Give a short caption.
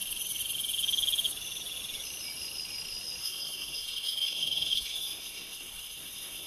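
Crickets chirping.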